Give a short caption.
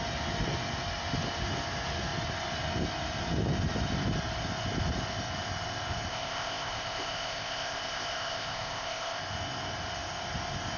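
A steady mechanical hum that holds a few fixed tones.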